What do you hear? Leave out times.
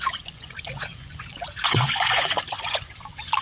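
Stones tossed into reservoir water from the rocky shore.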